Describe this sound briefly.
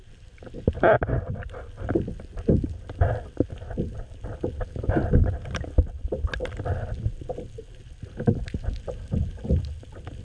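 Muffled underwater sound from an action camera held below the water's surface: low rumbling and sloshing broken by many irregular knocks and thumps.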